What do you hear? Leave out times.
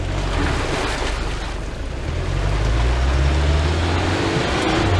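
4x4 pickup truck engine revving hard under load as the truck climbs out of a mud pit.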